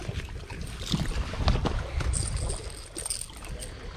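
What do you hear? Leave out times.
Irregular low rumbling and scuffing from the microphone being handled and buffeted, with scattered faint knocks.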